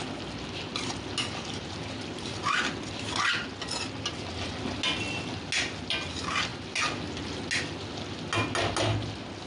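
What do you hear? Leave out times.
Spinach and gatte gravy sizzling steadily in a steel kadhai.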